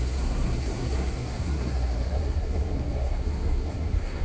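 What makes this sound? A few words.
bus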